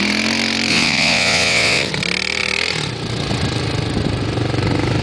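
600 cc single-cylinder four-stroke dirt bike engine revving hard, its pitch sliding down over about two seconds, then a brief break, after which it drops to lower, steadier running about three seconds in.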